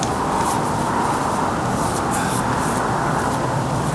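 Paintbrush working a thick roof-sealer coating onto a deck floor: faint soft swishes of the brush strokes over a steady background hum, with one louder brief swish near the end.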